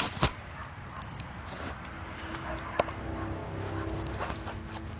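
Handling noise from a handheld camera being moved around: rustling with a few sharp knocks in the first half-second and another about three seconds in. A faint steady low hum comes in about halfway.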